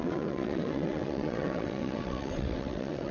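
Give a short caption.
Aircraft engine noise, a broad rumble that steadily fades away.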